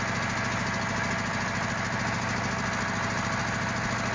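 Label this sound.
rice mill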